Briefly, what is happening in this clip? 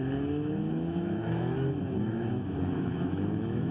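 Several stock front-wheel-drive cars racing in a bump-and-run heat, their engines revving up and down over one another.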